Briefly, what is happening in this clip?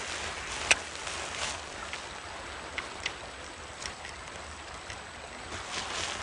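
Steady rush of flowing river water.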